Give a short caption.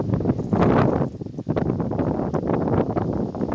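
Wind buffeting a phone's microphone.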